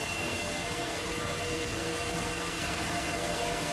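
Steady rush of cooling fans: the fans of running ASIC crypto miners and the big exhaust fans pulling hot air out of the shed, with a thin, steady high whine over the noise.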